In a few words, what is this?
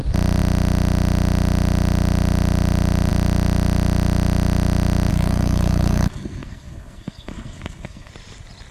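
bicycle on gravel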